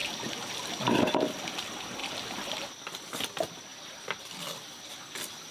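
Water splashing and rushing, loudest about a second in, followed by a few scattered knocks of a pot or utensils.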